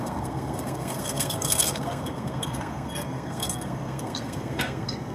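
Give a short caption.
A cat's collar tinkling in scattered little jingles as the cat moves and plays.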